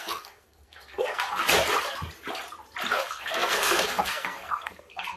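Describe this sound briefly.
Cougar splashing and sloshing in shallow water in a shower tray as it paws and noses after small crucian carp.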